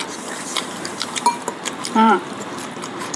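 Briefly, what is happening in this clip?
Close-up mukbang eating sounds: chewing and slurping of spicy noodles, with many small wet mouth clicks and light spoon taps against a glass bowl.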